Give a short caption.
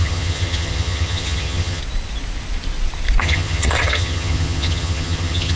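A few short clicks and taps from handling a small striped bass and its hook on a wooden dock, over a low steady rumble.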